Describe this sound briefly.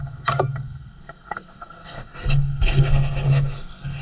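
Sound of riding a motorbike: a low engine hum that comes and goes.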